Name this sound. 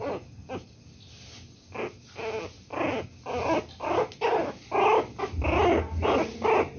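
puppy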